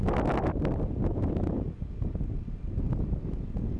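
Wind buffeting the microphone of a camera on a moving bicycle: a steady, loud low rumble, with a rougher, louder stretch in the first two seconds.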